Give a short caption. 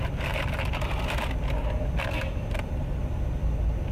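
Steady low hum of a car's running engine heard from inside the cabin.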